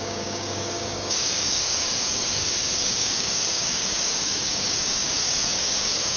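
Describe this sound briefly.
Gravity-feed paint spray gun hissing steadily as it sprays a car bonnet.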